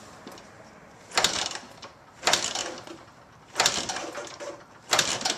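A 1978 Honda CB550's kick-starter worked four times, about one kick every 1.3 seconds, each a sharp metallic clank and rattle as the engine is turned over for a compression test.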